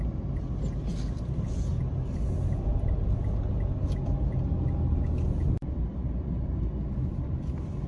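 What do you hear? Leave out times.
Steady low rumble of road and engine noise inside a moving car.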